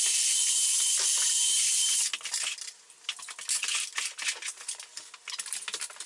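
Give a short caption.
Floor-sanding machine running steadily with a high whine over a hiss.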